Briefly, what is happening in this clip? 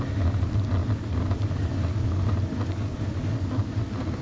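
Motor vehicle driving steadily along a gravel forest road.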